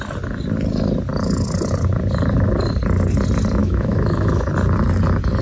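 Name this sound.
cat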